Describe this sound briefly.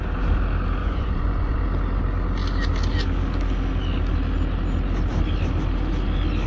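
Steady low outdoor rumble.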